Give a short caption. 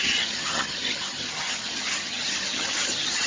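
Compressed air hissing steadily from a Vortex cyclone air-blowing tool pressed into a carpeted car floor mat, working deep-down dirt up out of the carpet pile. A faint low hum runs under the hiss.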